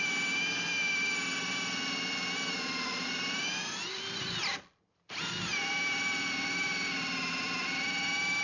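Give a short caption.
Ryobi One+ 18V brushless hammer drill cutting into a wooden block with a hole saw.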